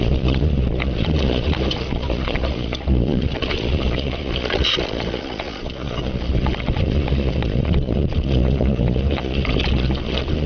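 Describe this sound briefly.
Wind rumbling on a helmet-mounted camera's microphone as a downhill mountain bike rides fast over a dry dirt singletrack, with the tyres on dirt and gravel and the bike rattling over bumps.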